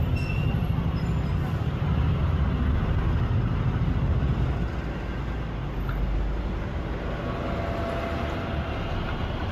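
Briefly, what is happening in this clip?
Steady roadside traffic rumble from passing road vehicles.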